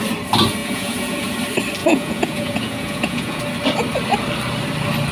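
Stir-frying in a large steel wok over a gas burner: a steady burner roar and sizzle, with a few sharp metal clanks of the spatula against the wok, about half a second in and twice more around one and a half seconds in.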